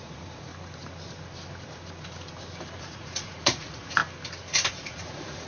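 A few sharp metallic clicks and clinks, the loudest about three and four and a half seconds in, from a hand working the parts inside the element opening of an electric storage water heater.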